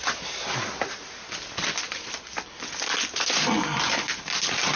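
Plastic firework packaging crinkling and rustling as packs are rummaged through and lifted by hand, busiest in the second half.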